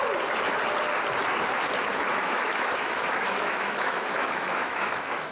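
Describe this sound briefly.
Audience applause.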